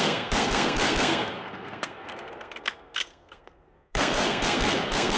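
AR-15-style carbine firing two rapid strings of about six shots each, the reports echoing after each string. Between the strings comes a pause of about three seconds for a slide-lock reload, with a few metallic clicks and one sharp clack.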